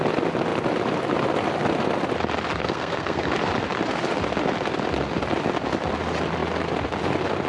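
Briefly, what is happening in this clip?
A few light clicks of utensils.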